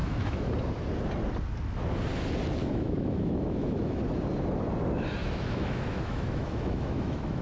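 Strong wind buffeting the microphone over rough sea surf washing against rocks, with a couple of louder hissing wave surges.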